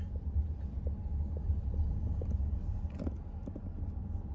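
Car driving slowly, heard inside the cabin: a steady low rumble of engine and tyres on the road, with a couple of sharp clicks in the second half.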